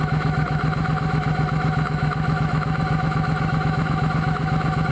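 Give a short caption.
Triumph Speedmaster's parallel-twin engine winding down as the bike slows to a stop.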